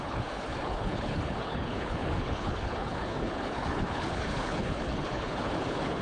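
Whitewater rapids of a river at high water rushing loudly and steadily around an inflatable raft.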